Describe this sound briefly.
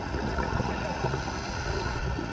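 Steady, muffled underwater noise picked up during a scuba dive, with a few short low thumps.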